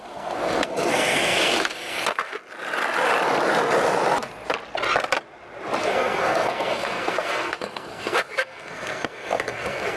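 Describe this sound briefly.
Skateboard wheels rolling on smooth concrete, broken by sharp tail pops and landing clacks, with the board scraping along a metal rail. Several short runs cut one after another, each starting and stopping abruptly.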